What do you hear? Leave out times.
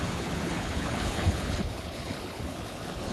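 Steady rushing of the Big Sioux River pouring over its falls.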